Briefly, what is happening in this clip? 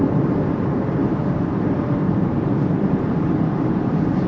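Steady road and wind noise inside the cabin of a Kia EV6 AWD GT-Line electric car driving at speed, a low even rumble of tyres and air with no engine sound.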